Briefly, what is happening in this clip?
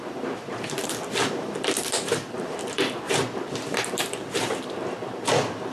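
Pink butter slime made from mixed foam and modelling clays, kneaded and pressed flat by hand: soft squishing with a run of sharp sticky pops and clicks as trapped air bubbles burst.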